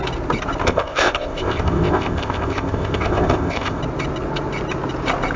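Car engine and road noise heard from inside the cabin through a dashcam, the engine hum drifting slowly in pitch, with scattered light clicks and ticks throughout.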